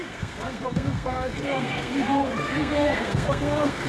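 Several voices shouting and calling indistinctly across a women's football pitch: players and touchline calling during play.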